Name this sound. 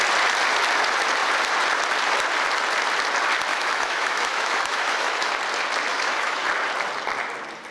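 audience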